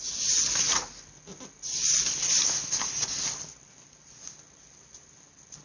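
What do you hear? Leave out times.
Paper pages of a workbook being turned and smoothed by hand.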